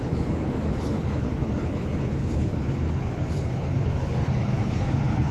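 Steady low rumble of a double-decker bus heard from inside on the upper deck, with a few faint rattling ticks; it grows slightly louder near the end.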